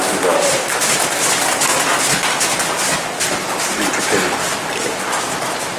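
Hoofbeats of a ridden horse moving on the sand footing of an indoor riding arena: a steady run of soft, muted footfalls.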